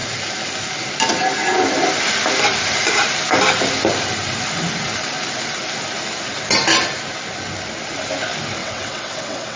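Sliced mushrooms sizzling as they fry in oil in a non-stick pan, stirred and scraped with a spatula. A few sharp knocks of the spatula against the pan come through, the loudest a quick pair about two-thirds of the way in.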